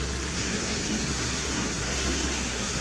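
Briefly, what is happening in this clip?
Steady outdoor background noise: a low rumble with an even hiss over it, with no distinct calls or knocks.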